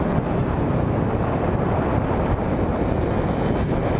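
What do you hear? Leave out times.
Motorcycle being ridden, heard as a steady rush of wind on the camera's microphone with the engine running underneath.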